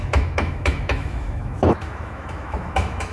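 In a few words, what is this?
hammer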